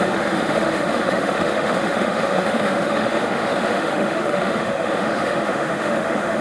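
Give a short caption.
Homemade gas forge burner, a 3/4-inch pipe burner tube firing into the forge, running with a steady rushing noise.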